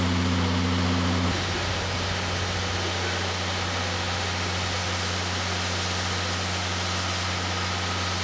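Steady low electrical hum of a stationary JNR limited-express electric train's onboard equipment idling at the platform. The hum drops in level about a second in and carries on more faintly under an even hiss.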